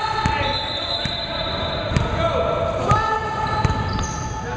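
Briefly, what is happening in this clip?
A basketball bouncing on a hardwood gym floor during play, with players' voices throughout, all carrying the echo of a large hall.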